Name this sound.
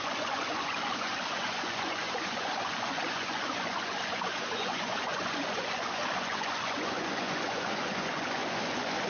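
stream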